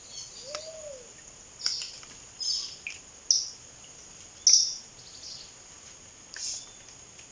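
Wild birds calling: scattered short, high chirps, the loudest about three and a half and nearly five seconds in, with one low note that rises and falls about a second in.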